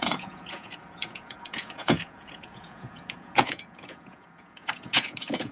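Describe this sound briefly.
Metal motor mounting bracket clinking and scraping against the molly bolts sticking up from a plastic kayak deck as it is fitted down over them by hand: irregular light metallic clicks and clinks, a few sharper ones.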